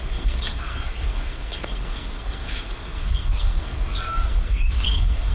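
Rural outdoor ambience: small birds chirp now and then over a steady high whine, with a low wind rumble on the microphone that grows louder about halfway through.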